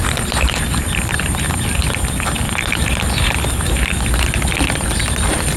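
Several cats crunching dry kibble from a metal tray: a stream of irregular, crisp crunches and clicks.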